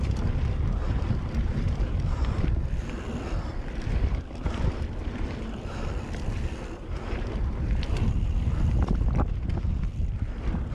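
Wind buffeting a GoPro's microphone on a moving mountain bike, with the tyres rolling over a dirt trail and scattered clicks and rattles from the bike over bumps.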